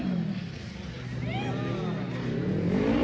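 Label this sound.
motorcycle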